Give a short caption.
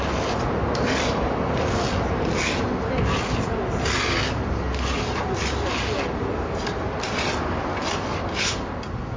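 Repeated short scraping or rubbing strokes, irregularly spaced, over a steady background noise.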